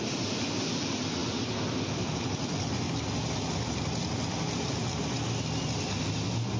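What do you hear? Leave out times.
Monster truck engines running loudly and steadily, a continuous low rumble without distinct revs.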